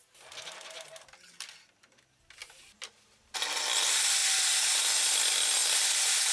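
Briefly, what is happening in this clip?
Table saw running and cutting a plywood board into strips.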